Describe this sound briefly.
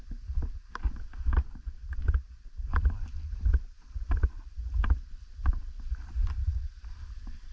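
Footsteps tramping through snow in a steady walking rhythm, each step a dull thump, with the clicks of trekking poles planted alongside.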